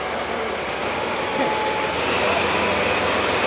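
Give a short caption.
DE10 diesel-hydraulic locomotive running at low speed.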